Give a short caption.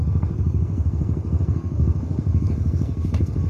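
An engine running steadily with a fast, low pulsing beat, with a few light clicks on top.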